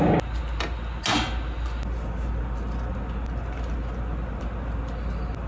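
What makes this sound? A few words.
skillet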